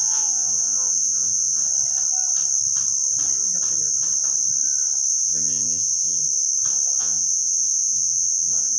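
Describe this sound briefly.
Crickets chirping in a continuous high-pitched trill, the loudest sound throughout. Faint distant voices and occasional clicks sit underneath.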